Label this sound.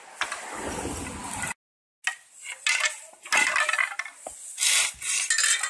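hand saw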